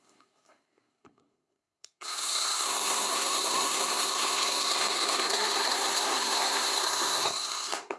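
Einhell GE-PS 18/15 Li BL 18 V brushless cordless pruning chainsaw starting up about one and a half seconds in and cutting through a small log held in a vise at a steady, even speed for about five seconds. It goes through like butter, then stops near the end.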